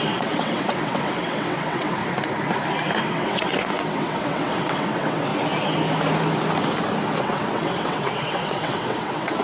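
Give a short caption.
Outdoor ambience.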